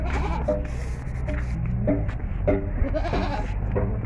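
Several short animal calls in quick succession, over a low steady hum.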